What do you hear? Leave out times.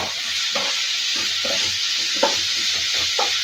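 Chopped onions frying faintly in oil in a ceramic-coated kadai, with a light steady sizzle.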